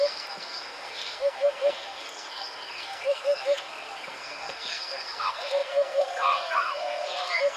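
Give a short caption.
Birds calling in chorus.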